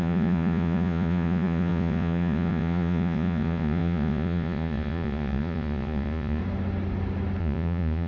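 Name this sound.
truck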